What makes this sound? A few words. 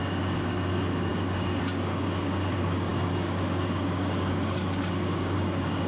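drilling rig engine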